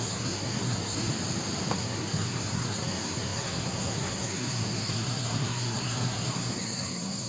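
Steady high-pitched insect chorus, crickets or similar, over a low background rumble.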